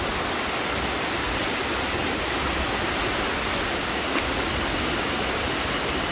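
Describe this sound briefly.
Steady rush of a rainforest creek in flood, water pouring over rocks just below the walking track.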